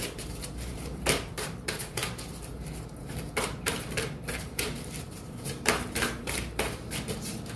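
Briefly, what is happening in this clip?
A deck of reading cards being shuffled by hand.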